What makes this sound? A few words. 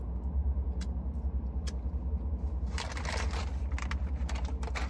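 paper bag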